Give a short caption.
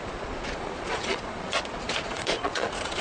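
Vinyl wrap film being worked by hand, giving irregular short crackles and clicks.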